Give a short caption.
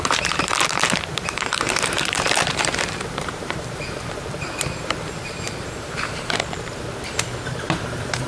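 Plastic food packaging being handled and set down on a wooden cutting board.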